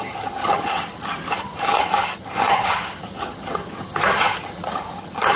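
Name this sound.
knife chopping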